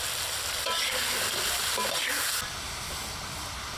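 Green peppercorns sizzling in oil in a wok, with a spatula clinking and scraping against the pan about a second in and again about two seconds in. The sizzle drops away suddenly a little past halfway.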